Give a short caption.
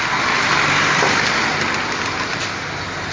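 A road vehicle passing.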